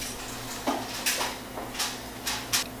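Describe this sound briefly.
Salsa being spooned onto fish in crinkled aluminium foil.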